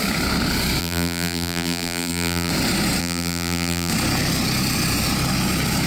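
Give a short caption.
Helicopter with a shrouded fenestron tail rotor running at close range as it hovers low and settles onto its skids: a steady rotor and turbine noise.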